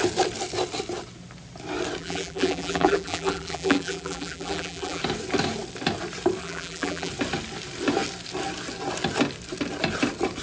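Ground beef frying and sizzling as it browns in a stainless steel pot, with a wooden spoon stirring and scraping the crunchy browned bits off the bottom in quick irregular strokes. There is a brief lull about one and a half seconds in.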